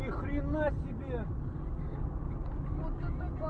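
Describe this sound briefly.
Steady road and engine noise heard inside a car cabin at highway speed.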